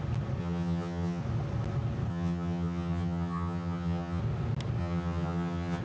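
Steady low rumble of a ship under way at sea, heard on its open deck. A faint voice comes in briefly about three and a half seconds in.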